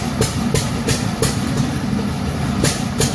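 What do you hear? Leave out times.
Antique Fuller & Johnson stationary gas engines running.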